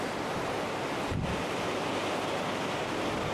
Talara Province, Peru - Mancura Shore Line
I recorded this ambiance on my last family trip to Mancura. I was alone on the beach with my recorder looking at the waning moon on the horizon. it was one of the most peaceful 4 and a half minutes of my life. it was also the last trip that my brother in law's father was able to make before losing his battle with cancer. I listen to this recording from time to time to remember that no matter how turbulent life might get you can always find peace and tranquility. RIP George Evans. We'll miss you
9 June 2015